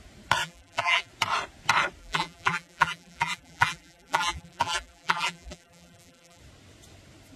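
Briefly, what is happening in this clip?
A spoon stirring food in a dish.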